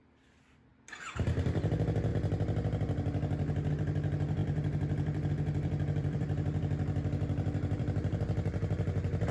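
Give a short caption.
Yamaha R3's 321 cc parallel-twin engine breathing through an M4 Street Slayer carbon slip-on muffler.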